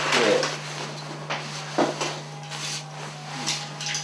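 Scattered, quiet snatches of a person's voice, with a couple of soft knocks and rustling, over a steady low hum.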